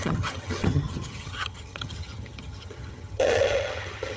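A few light knocks, then one sharp metallic clank about three and a half seconds in that rings and fades over about a second, as heavy metal equipment is handled.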